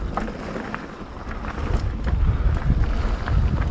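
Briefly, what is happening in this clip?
Wind buffeting a GoPro's microphone as a mountain bike rolls down a dirt and gravel flow trail, the rumble swelling and easing with speed. Tyres crunch over the gravel and the bike gives short rattles and knocks over bumps.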